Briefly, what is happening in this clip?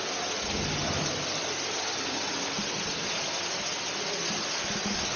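Steady rushing of falling water.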